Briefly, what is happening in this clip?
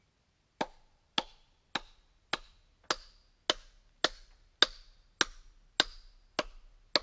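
Hand hammer striking steel wedges driven into a granite block to split it, each blow a sharp ringing metallic clink.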